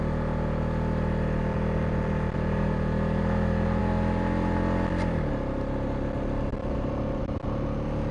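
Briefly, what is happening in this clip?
Honda Rubicon ATV's single-cylinder engine running steadily under way on a dirt trail.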